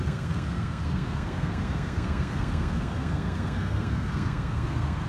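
Steady low rumble of city street traffic, engines running.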